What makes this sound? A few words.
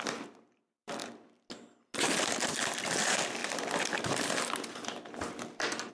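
snack bag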